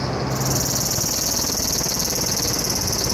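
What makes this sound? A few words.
cicadas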